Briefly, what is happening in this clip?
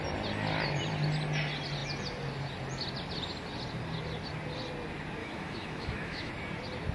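Small birds chirping repeatedly.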